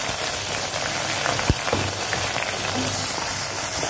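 Sliced onions sizzling steadily in hot oil in a non-stick kadai, with one light knock partway through.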